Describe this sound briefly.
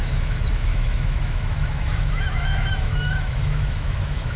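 Low, steady rumble of a diesel locomotive approaching from a distance, with birds chirping in short high notes.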